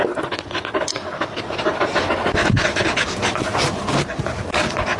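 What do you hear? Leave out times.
Golden retriever puppy panting close to the microphone, with irregular rustles and small clicks of handling mixed in.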